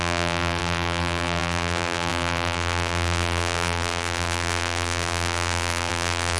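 Inside a Scania K230UB bus on the move in rain: a steady low drone from its Scania DC9 diesel engine under an even hiss of rain on the windows and body and wet-road tyre noise. A short click comes near the end.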